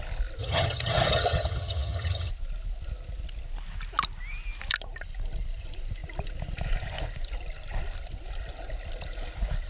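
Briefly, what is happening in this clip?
Underwater sloshing and gurgling of sea water around a submerged camera: a steady low rumble with swelling washes of bubbling water.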